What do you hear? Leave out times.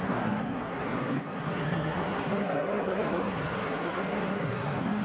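Steady background noise of road traffic with a low, even hum.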